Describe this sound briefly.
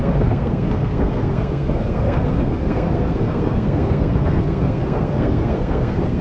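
Steady wind rush over a helmet-mounted action camera's microphone, with a Harley-Davidson Sportster 883's air-cooled V-twin engine running underneath at a steady cruise.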